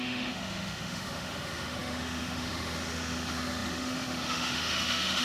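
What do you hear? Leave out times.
John Deere 200D excavator's diesel engine running with a steady hum while it loads scrap metal into a steel dump truck bed.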